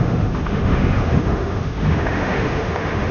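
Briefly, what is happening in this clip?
Cube Stereo SL140 mountain bike rolling fast down a gravel trail.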